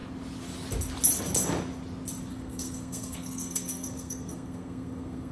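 A small dog moving across a hardwood floor to a dropped blanket, with a few short knocks and rustles about half a second in, over a faint steady hum.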